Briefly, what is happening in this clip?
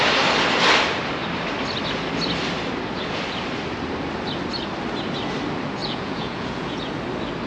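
Outdoor city ambience while walking: a steady low hum of traffic with many short bird chirps scattered throughout.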